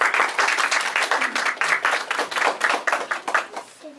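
Small audience applauding with a dense run of hand claps that thins out and dies away near the end.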